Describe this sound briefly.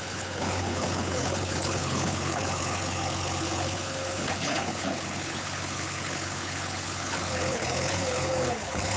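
JCB 3DX backhoe loader's diesel engine running steadily at idle, with a low hum and a mid-pitched tone that wavers briefly a few times.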